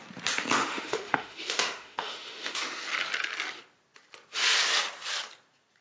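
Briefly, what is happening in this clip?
Snack packaging being handled and opened: plastic container lids and sealing stickers pried off, and paper buckets and a paperboard hot dog box rubbed and crinkled, in irregular rustling bursts.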